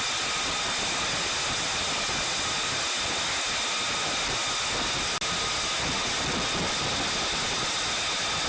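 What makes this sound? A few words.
jet engine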